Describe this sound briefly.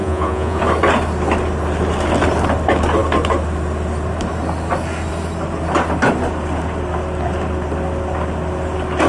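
Tata Hitachi excavator's diesel engine running steadily under load while its hydraulic rock breaker works broken rock, with irregular knocks and clatter of the chisel and stone.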